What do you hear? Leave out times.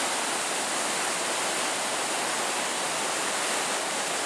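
The flood-swollen Nysa Kłodzka river pouring over a weir after heavy rain: a loud, steady rush of churning white water.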